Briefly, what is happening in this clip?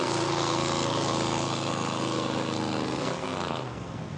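Pickup truck engines running hard under load while pulling a weight-transfer sled on a dirt track.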